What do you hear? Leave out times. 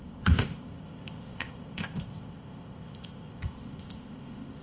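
Computer keyboard keys and mouse buttons clicking at irregular intervals.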